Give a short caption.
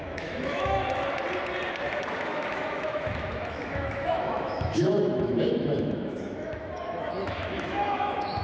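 Basketball game in a gymnasium.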